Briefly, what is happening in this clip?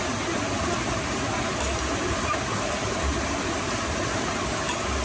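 Steady rushing of river water, with a few faint light clicks of a metal fork against a cooking pot.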